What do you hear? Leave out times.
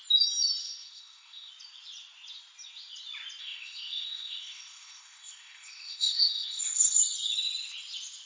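Small songbirds chirping and trilling, high-pitched.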